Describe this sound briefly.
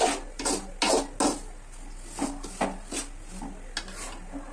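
Metal spoon scraping and knocking against a metal kadai while semolina and coconut powder are stirred as they roast on a low flame.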